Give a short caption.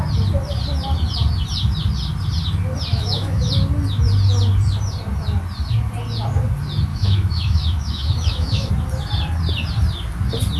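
Background bird sounds.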